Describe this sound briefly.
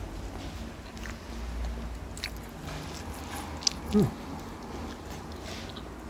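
A person biting into and chewing a soft-bun grilled chicken sandwich, with faint wet clicks of chewing.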